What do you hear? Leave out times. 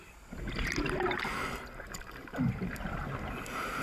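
Scuba regulator breathing underwater.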